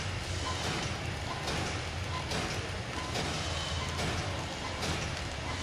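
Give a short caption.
Modern Manufacturing center seal pouch making machine running.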